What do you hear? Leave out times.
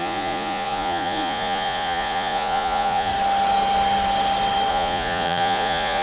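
Handheld blow dryer running steadily, a constant airy hum with a thin steady whine.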